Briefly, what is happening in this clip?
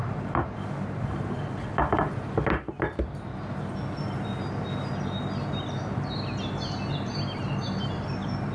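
Glass dish and kitchenware clinking and knocking as they are handled: two single clinks.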